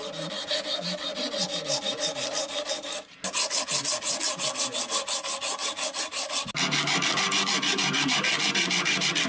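A strip of abrasive cloth drawn back and forth shoeshine-style over the bow of a hand-forged iron trigger guard to round it, a fast, rhythmic rubbing of several strokes a second. It breaks off briefly twice and is louder in the last few seconds.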